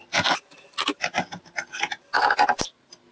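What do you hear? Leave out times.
Irregular clicks, taps and short scrapes of hand tools against the corroded metal housing of an old hand drill as it is worked on for restoration.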